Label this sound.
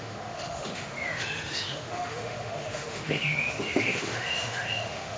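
duckling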